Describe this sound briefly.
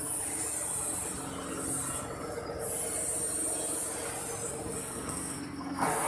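Engine-driven cassava chopping machine running while cassava roots are fed in and sliced into chips.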